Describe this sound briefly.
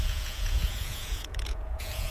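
Wind buffeting an outdoor microphone: an uneven low rumble with a steady hiss over it and a faint steady hum underneath.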